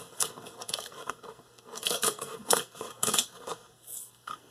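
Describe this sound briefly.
Twist-top pepper grinder being turned by hand to grind pepper: rapid gritty clicking in two main bursts.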